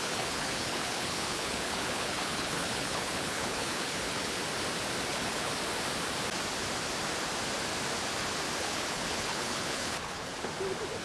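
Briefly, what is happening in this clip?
Steady rush of water from a tall waterfall, an even noise without let-up.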